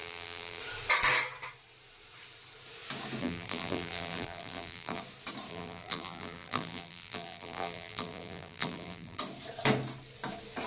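Steel spatula stirring Malabar spinach stems and potatoes frying in a metal kadai: a steady sizzle with frequent clinks and scrapes of the spatula against the pan. A brief loud clatter comes about a second in, and the stirring starts about two and a half seconds in.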